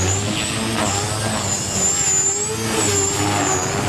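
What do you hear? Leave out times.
ALIGN T-REX 450 PRO electric RC helicopter flying: a continuous high-pitched whine from its brushless motor and drive gears, with the rotor buzz underneath, wavering up and down in pitch as the helicopter manoeuvres.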